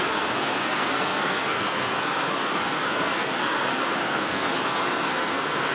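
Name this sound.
rain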